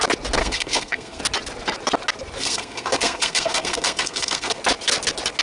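Kitchen knife slicing Japanese long green onion (naga-negi) on a plastic cutting board: an irregular run of sharp knocks, several a second, as the blade strikes the board.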